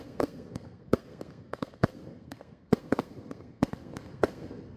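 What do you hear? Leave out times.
Fireworks going off.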